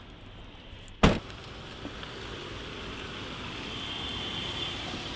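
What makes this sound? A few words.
car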